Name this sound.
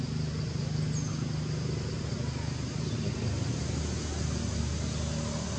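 vehicle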